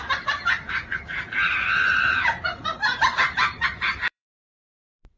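High-pitched laughter in quick rhythmic bursts, with a drawn-out squeal in the middle. It cuts off abruptly about four seconds in, followed by a single faint click.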